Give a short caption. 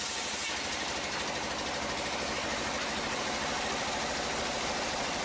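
Band sawmill running loud and steady, its vertical blade sawing lengthwise through dry timber.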